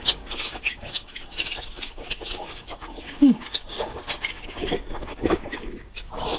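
Eggshell being cracked and peeled by hand from boiled eggs: a run of small, irregular crackles and crinkles. About three and a half seconds in there is a brief low vocal sound that falls in pitch.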